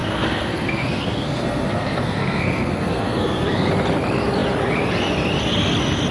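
Radio-controlled racing cars' motors whining as they run past, the pitch rising and falling again and again as they accelerate and brake, loudest near the end. A steady low rumble runs underneath.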